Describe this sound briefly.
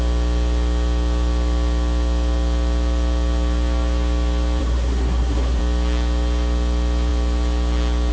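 Steady electrical mains hum with a stack of overtones over a light hiss, unchanging throughout.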